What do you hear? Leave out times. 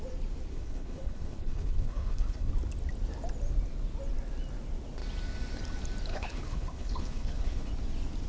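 Water lapping and trickling against the side of a small boat, over a steady low rumble, with scattered faint clicks.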